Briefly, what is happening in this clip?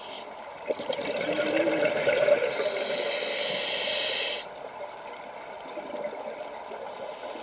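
Scuba diver's exhalation bubbles through the regulator, heard underwater.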